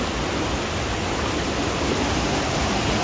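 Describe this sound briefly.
Steady rush of a mountain stream cascading over boulders in a small waterfall.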